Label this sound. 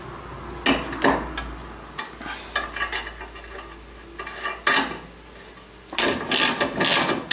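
ratchet wrench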